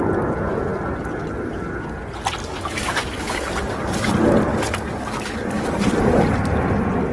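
Dog splashing in the water of a plastic paddling pool, nosing and snapping at water from a garden hose. Quick splashes come thick from about two and a half seconds in.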